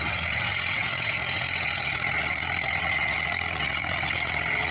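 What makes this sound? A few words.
tractor engine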